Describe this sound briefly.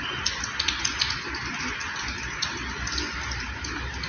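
Light rain falling, with many scattered drops ticking and dripping close by.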